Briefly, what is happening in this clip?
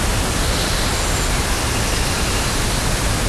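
Steady hiss of room tone and recording noise, with a couple of faint, brief rustles.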